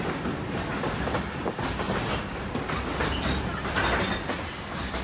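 Railroad caboose rolling along the track, heard from on board: a steady low rumble with the clickety-clack of wheels over rail joints and scattered metallic clicks.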